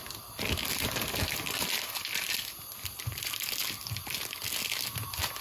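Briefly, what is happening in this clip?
Plastic cheese wrapper crinkling as a block of cheddar is rubbed against a stainless steel box grater, with irregular scraping strokes of cheese on the grater's blades.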